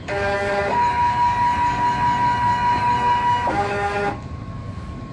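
Stepper motors of a homemade wooden mini CNC plotter whining as they drive the axes. A steady high whine holds for about three seconds, then stops about three and a half seconds in, leaving a fainter hum.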